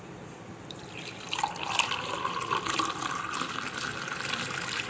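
Thick blended orange juice pouring from a blender jar into a glass mug, starting about one and a half seconds in and running on steadily as the mug fills.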